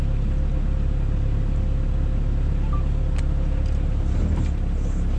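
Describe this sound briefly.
Sherp amphibious vehicle's diesel engine idling with a steady low hum.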